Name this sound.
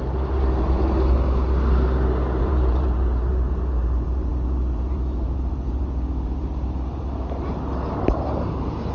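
truck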